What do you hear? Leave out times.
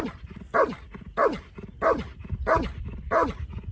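German Shepherd doing a hold-and-bark at the helper in the blind.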